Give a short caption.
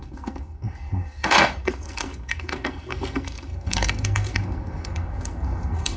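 Handling noise as the plastic compressor case is opened.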